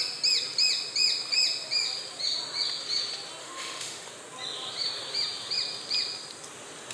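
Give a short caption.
Juvenile Japanese sparrowhawks calling.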